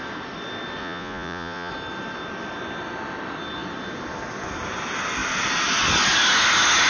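Boeing 757 turbofan engine running on the ground for a leak check after chip detector work, a steady jet roar with a thin high whine. It grows much louder about five to six seconds in.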